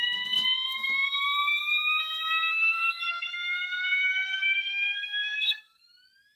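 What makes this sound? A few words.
fire alarm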